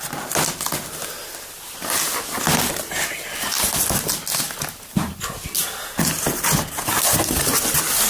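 A taped, plastic-wrapped cardboard parcel being cut and torn open by hand: irregular crinkling of plastic, tearing of packing tape and rustling of cardboard. A longer, louder rustle comes near the end as the box is pulled open.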